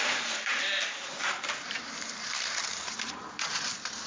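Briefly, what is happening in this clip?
Skateboards rolling on concrete and asphalt, with many sharp clacks of boards popping and landing over several tricks.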